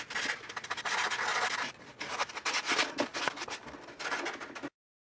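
Sheet of sandpaper rubbed by hand along the edge of a radiata pine frame, in irregular back-and-forth rasping strokes, stopping abruptly near the end.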